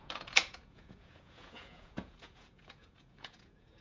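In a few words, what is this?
rifle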